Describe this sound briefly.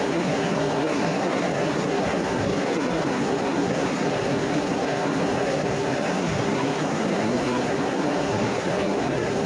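Mississippi River rapids: whitewater pouring over a low rock weir, a steady, unbroken rushing of water.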